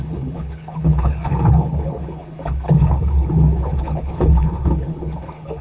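Choppy water knocking against a small fishing boat's hull over a steady low hum and rumble, with several sharp knocks, the loudest about two and a half seconds in.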